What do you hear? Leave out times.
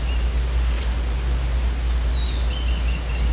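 Outdoor bush ambience.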